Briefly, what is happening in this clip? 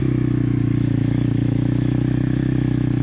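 Apollo RFZ pit bike's single-cylinder four-stroke engine running at a steady pitch as the bike is ridden along at an even throttle.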